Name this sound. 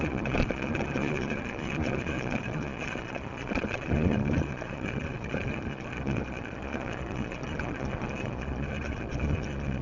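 wind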